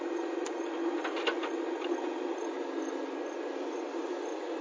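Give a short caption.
JCB backhoe loader's diesel engine running steadily under load while the excavator arm digs a trench, with a few sharp knocks.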